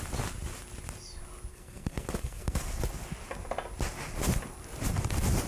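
Knocks, clicks and rustling from a handheld phone being carried and handled while someone walks, with a louder thump about four seconds in.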